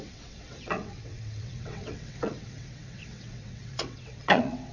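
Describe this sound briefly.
Irregular metal clinks, clicks and knocks of hand tools and steering-rod parts being handled and fitted to the front steering linkage of a riding mower.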